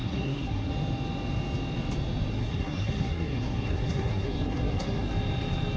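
Steady low rumbling drone with a few faint sustained high tones over it, starting abruptly: an ominous horror sound bed.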